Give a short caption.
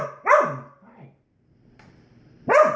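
A Dalmatian making about seven short, yowling 'talking' barks, each falling in pitch, in clusters of two or three with pauses between. She is grumbling in protest at being refused food from the table.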